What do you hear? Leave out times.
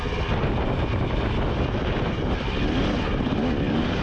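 Two-stroke KTM 300 XC dirt bike engine running under a steady rush of riding noise, its pitch rising and falling with the throttle.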